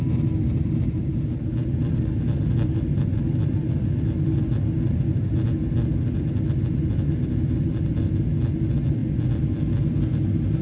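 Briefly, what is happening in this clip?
Steady low rumble of a Boeing 777-300's cabin in flight on the descent.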